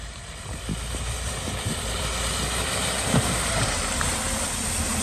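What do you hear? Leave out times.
Tata Punch compact SUV driving past on a slushy snow-covered road, mostly tyre noise on the slush over a low engine rumble.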